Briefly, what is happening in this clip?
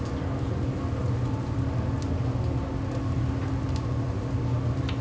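Chicken sizzling on a char-grill over open flame, with a few sharp pops and crackles of fat. A steady low hum runs underneath.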